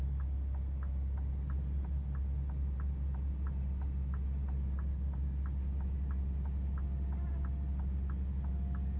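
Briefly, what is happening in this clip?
Scania truck engine running steadily under load in the cab as it climbs a slippery snow-covered road, a constant low drone.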